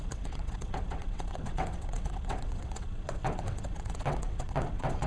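Chalk on a chalkboard: a run of quick, irregular taps and short strokes as lines and letters are written.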